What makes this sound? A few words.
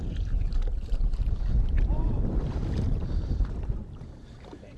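wind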